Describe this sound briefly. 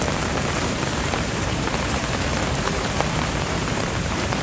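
Heavy rain falling steadily: a dense, even hiss, with a few brief louder spikes now and then.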